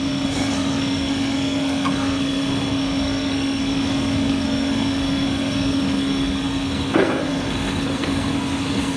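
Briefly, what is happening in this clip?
Woodmaster WM-442R double-end cutoff saw running, its two blade motors giving a steady hum with a high whine.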